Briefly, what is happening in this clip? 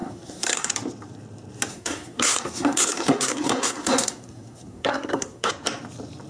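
Hand ratchet wrench clicking in quick bursts, with metal clinks, as the upper mounting bolts of a radiator fan shroud are loosened and removed.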